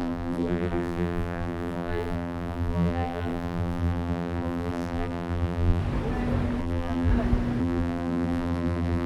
Parc du Chateau, Nice, France - Descending in the lift from the park to the street
The Parc du Chateau is on a hill to the east of Nice's beaches. To get up there you can either trek up the stairs or road, or you can take the lift. This recording was made (with a ZOOM H1) on the lift journey down from the hill top to street level. When you exit the lift you walk down a tiled passage and this was filled with a long queue of people waiting to use the lift.
2 November 2014, ~13:00